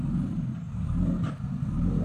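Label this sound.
backhoe loader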